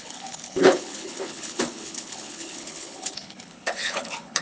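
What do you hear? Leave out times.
Oil and dosa batter sizzling on a hot tawa.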